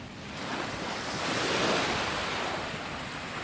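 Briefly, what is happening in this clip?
Small waves washing in at the water's edge.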